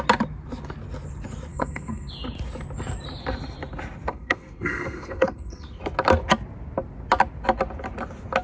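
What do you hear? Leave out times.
Irregular sharp clicks and knocks with a few scraping swishes, from hands working at the cover of a plastic outdoor wall light fitting to get it open.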